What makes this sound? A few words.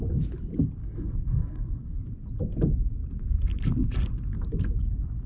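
water lapping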